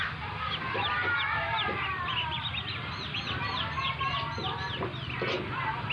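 A brood of newly hatched ducklings peeping in chorus: many short, high chirps overlapping without a break.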